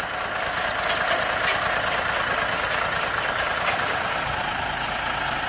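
Diesel engine of a heavy-haul semi truck running steadily. A fast, even ticking joins about two-thirds of the way in.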